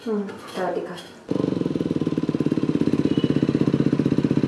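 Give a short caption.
Dirt bike engine running at idle with a steady, fast putter.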